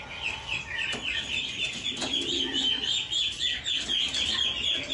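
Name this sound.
pigeon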